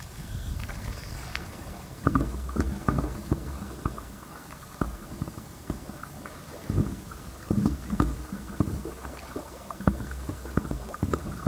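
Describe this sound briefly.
Scuba divers breathing through regulators, heard underwater.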